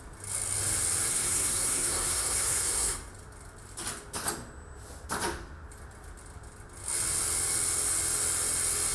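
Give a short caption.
JOOKE CNC pattern sewing machine stitching pocket flaps through a clear template.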